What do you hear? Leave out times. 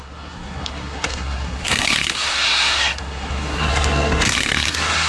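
Cordless Milwaukee impact wrench undoing the half-shaft nuts on a lorry's drive-axle hub so the half shaft can come out.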